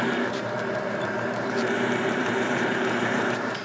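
Electric leather edge-burnishing machine running with a steady motor hum as strap edges are burnished, winding down a little before the end.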